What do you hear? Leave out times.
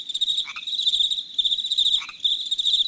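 Steady, high-pitched trilling of a cricket chorus, with about a dozen short whistles sliding downward at irregular intervals.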